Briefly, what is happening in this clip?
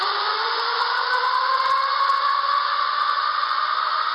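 Go-kart's small petrol engine running.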